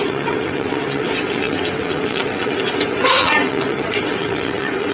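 Metal spatula and tongs clinking and scraping on a dosa tawa over a steady hum. A short voice-like sound breaks in about three seconds in, followed by a sharp click.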